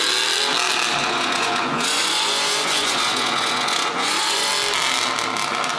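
Pickup truck engine revving loudly through its newly fitted aftermarket exhaust. It starts suddenly just after the opening, and its pitch climbs and drops several times.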